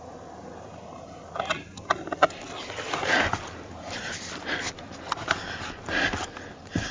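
Footsteps crunching over the forest floor, with handling noise from a handheld camera. They start about one and a half seconds in as irregular sharp crackles and scuffs.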